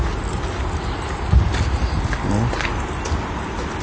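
Handling noise on a hand-held phone microphone while walking: a low rumble with small knocks, and one sharper thump about one and a half seconds in.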